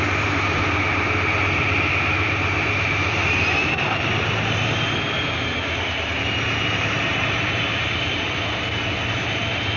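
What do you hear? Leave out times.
British Rail InterCity 125 (HST) Class 43 power car's Paxman Valenta diesel engine running as the train moves away, a steady high-pitched whine over a low engine hum.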